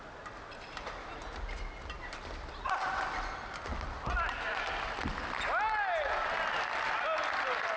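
Racket strikes on a shuttlecock in a fast badminton doubles rally, a series of sharp hits with the hardest one about three seconds in. When the rally ends, just past halfway, the arena crowd breaks into loud cheering and shouting.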